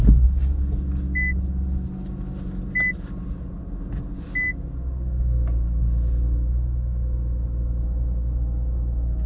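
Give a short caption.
Infiniti Q50 Red Sport 400's 3.0-litre twin-turbo V6 cold-starting on the stock exhaust.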